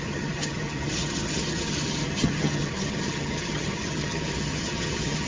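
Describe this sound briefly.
Raw steak being seasoned.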